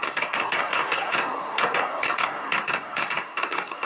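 Keys of a Corsair K70 mechanical keyboard pressed in a rapid, irregular run of sharp clicks: the Delete key tapped over and over to get into the BIOS as the PC boots.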